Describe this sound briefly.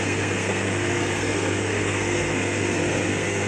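Bosch Serie 6 8 kg inverter front-load washing machine running its rinse, a heavy wet blanket tumbling in the drum: a steady low hum with even noise over it.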